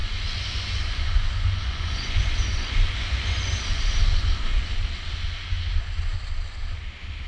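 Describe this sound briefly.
Skis sliding and scraping over snow with a steady hiss, and wind buffeting the microphone throughout.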